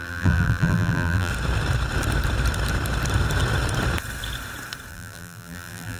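Motorcycle riding heard from a camera mounted on the bike: engine running under heavy wind rush on the microphone, which comes in suddenly about half a second in. It drops to a quieter run after about four seconds.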